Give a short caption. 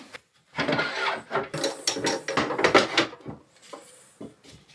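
Turned wooden blank being taken off a stopped wood lathe by hand.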